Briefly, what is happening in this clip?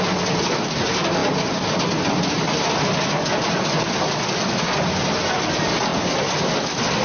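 Hailstorm: hailstones and rain pelting down steadily, a dense clatter of countless small impacts.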